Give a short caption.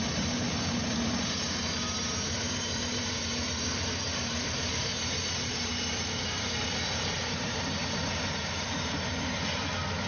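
Freight train rolling past at a grade crossing: covered hopper cars running over the rails with steady wheel squeal and clatter.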